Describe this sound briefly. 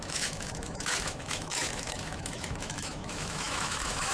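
Foil trading-card pack wrappers being torn open and crinkled by gloved hands, a run of short, sharp crinkles and snaps.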